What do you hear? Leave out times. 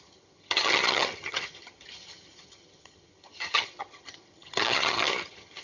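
A tarot deck being shuffled by hand: four short bursts of cards riffling and slapping together.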